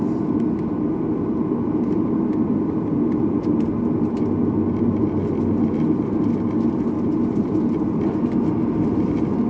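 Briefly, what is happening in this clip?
Cabin noise of a Boeing 737-800 taxiing on the ground with its CFM56-7B engines at idle.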